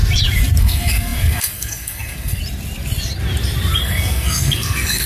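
Small birds chirping faintly over a low rumble of wind on the microphone. The rumble drops off abruptly with a sharp click about one and a half seconds in, and another click comes near the end.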